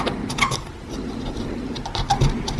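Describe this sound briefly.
Cotton swab scrubbing corroded metal battery contacts on a small plastic circuit board, a run of short, irregular scratchy strokes: cleaning off battery-leak corrosion with isopropyl alcohol.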